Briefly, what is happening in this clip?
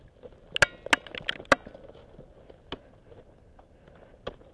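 Ice axe picks and boots striking into firm snow on a steep climb.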